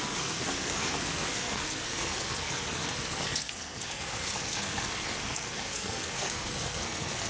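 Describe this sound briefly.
Heavy rain pouring steadily onto wet stone paving, a dense hiss dotted with close drop splashes.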